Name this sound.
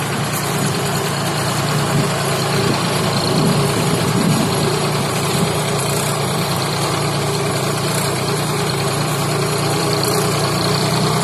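tractor engine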